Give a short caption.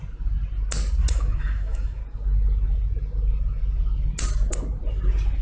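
Several sharp small clicks and clinks from hands and tools working on an opened iPhone at a repair bench.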